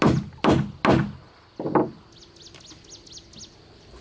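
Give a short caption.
Hammer striking the wooden planks of a boat hull.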